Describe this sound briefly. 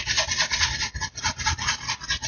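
Ground black pepper being shaken from a shaker over a bowl of dressing.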